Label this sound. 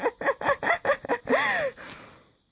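talking toy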